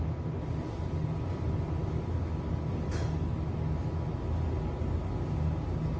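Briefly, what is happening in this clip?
Steady low machinery hum.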